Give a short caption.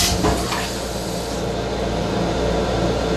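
A rail-car restroom toilet running through its flush cycle after the button press. Four sharp valve clunks are spread over the cycle, with short hissing water rinses between them, over the steady hum of the rail car.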